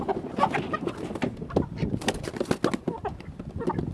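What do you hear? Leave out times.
Chickens clucking and squawking with wings flapping and scuffling as they are chased out of a coop.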